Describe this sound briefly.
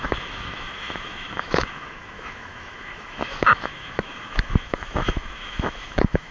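Kiteboard riding through choppy sea.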